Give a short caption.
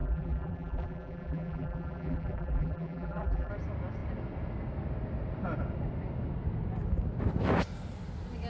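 Road and engine noise inside a minivan's cabin while it drives in traffic.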